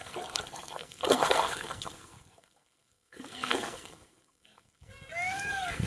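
A hooked fish thrashing at the surface, making short splashing bursts in the water about a second and a half apart. Near the end a quick run of short, high, rising-and-falling calls sounds.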